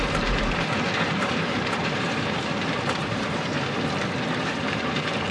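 Steady rushing noise with faint light rattles and ticks, heard from inside a moving truck's cab. A deep low rumble drops away about half a second in.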